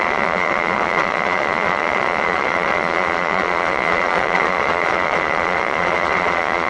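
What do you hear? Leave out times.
JR Freight Class DD51 diesel-hydraulic locomotive's DML61Z V12 diesel engines idling steadily, with a constant high whine over the engine's run.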